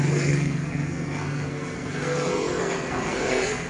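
A motor vehicle's engine running with a steady low hum, loudest near the start and easing off after.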